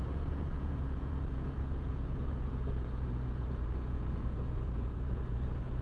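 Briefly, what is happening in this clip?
Motorcycle engine running steadily under way, with road and wind noise.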